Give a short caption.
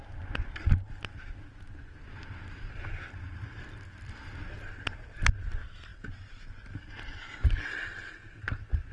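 Snowboard riding over packed snow, heard through a helmet-mounted camera: a steady low rumble and scraping, with several sharp knocks scattered through.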